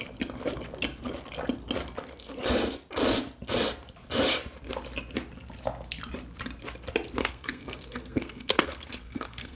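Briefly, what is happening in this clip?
Close-miked wet chewing and mouth sounds of a person eating, a steady run of small smacks and crackles.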